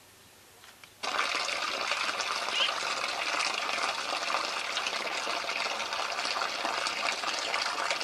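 Water pouring steadily from a metal pipe spout set in a stone wall and splashing below, starting suddenly about a second in.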